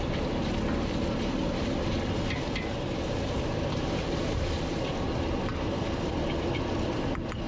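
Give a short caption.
Egg fried rice sizzling in a wok as a metal ladle stirs and scrapes it, the ladle clinking against the wok many times. Under it runs the steady rush of the gas burner.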